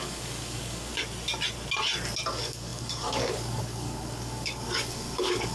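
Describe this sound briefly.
Diced onions and garlic sizzling in hot oil in an aluminium pot while a spoon stirs them, with irregular scrapes and clinks against the pot.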